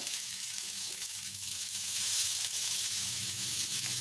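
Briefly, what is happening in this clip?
Rice vermicelli sizzling in an aluminium wok as it is stir-fried with chopped celery leaves, a spatula scraping through the noodles and knocking against the pan a few times.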